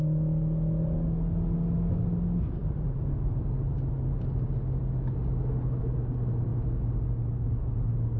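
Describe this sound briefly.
Subaru WRX's turbocharged flat-four with a Perrin cat-back exhaust, heard from inside the cabin, pulling up through the gears.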